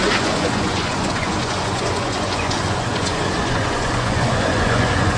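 Car towing a caravan at low speed, its engine a faint steady hum under an even hiss.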